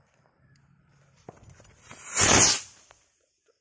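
A kwitis skyrocket of the red long loaded kind launching. About two seconds in its motor gives a loud rushing whoosh that swells and fades within a second as it takes off fast. A single sharp click comes just before.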